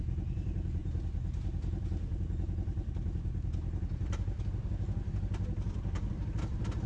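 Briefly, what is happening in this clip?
Side-by-side UTV engine running steadily at low speed as the machine crawls over a rocky trail, with frequent knocks and clatter from the tyres and chassis working over rocks.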